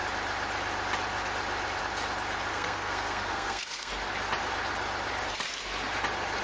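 Homemade rotary wood-cutting machine, a spinning steel wheel drum on a drive hub, running with a loud steady mechanical noise. The noise dips briefly twice, about four and six seconds in, as wood is pushed against the spinning drum.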